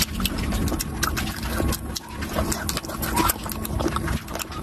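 Close-miked wet chewing and lip-smacking of a person eating oily curry with rice by hand, with many short sticky mouth clicks.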